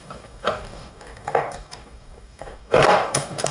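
Stock plastic airbox and intake boot being worked off the throttle body. A few light knocks, then a louder clatter of plastic knocking about two and a half seconds in.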